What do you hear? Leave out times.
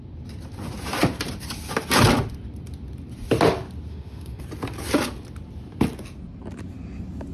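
Unboxing handling.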